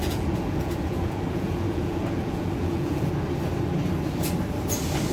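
Steady low rumble inside a city bus cabin, from its engine and the road, with a few light clicks and rattles.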